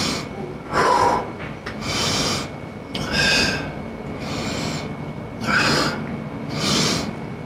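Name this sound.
breathing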